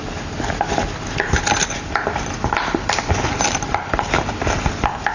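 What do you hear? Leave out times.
Silicone pop-it fidget toy bubbles being pushed in with the fingers: many short pops and clicks in a quick, uneven run.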